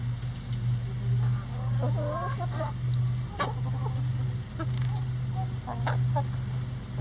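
Backyard chickens clucking softly while feeding, with a few sharp taps among the calls, over a steady low hum.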